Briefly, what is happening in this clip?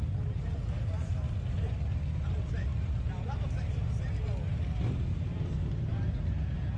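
Harley-Davidson motorcycles' V-twin engines running as bikes ride in, a steady low rumble, over the chatter of a crowd.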